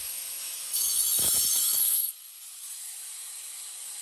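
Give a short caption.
A handheld power grinder working the cast aluminum-bronze knife in a vise. After a sharp knock, the motor spins up with a rising whine, and a loud grinding noise follows.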